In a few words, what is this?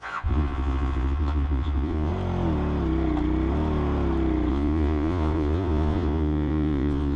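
motorcycle engine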